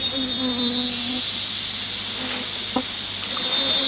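Steady, high-pitched pulsing chorus of rainforest insects, with a single faint click about three seconds in.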